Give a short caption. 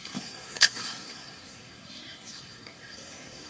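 A few sharp clicks and knocks from a feeder rod and its spinning reel.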